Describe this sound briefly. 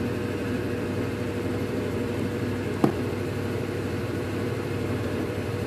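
A steady mechanical hum.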